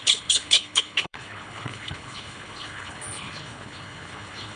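A baby macaque giving a quick run of short, shrill cries, about five a second, as it reaches for its milk bottle. The cries cut off suddenly just over a second in, leaving faint outdoor background with a single high bird chirp.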